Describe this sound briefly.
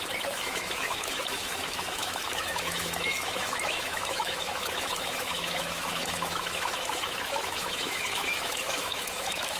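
Water trickling steadily, with many tiny splashing ticks and a faint low hum that comes and goes.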